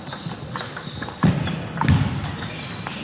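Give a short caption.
Table tennis rally: the ball clicking off the bats and the table in quick, irregular knocks.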